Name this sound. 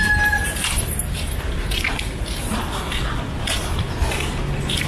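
rooster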